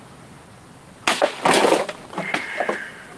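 A sword cutting through a water-filled plastic bottle: two sharp cracks about a second in, then water splashing and pieces of the bottle falling, with another sharp knock about a second later and a brief ringing.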